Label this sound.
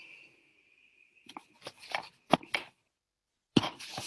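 handling noise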